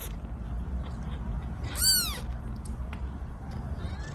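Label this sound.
kitten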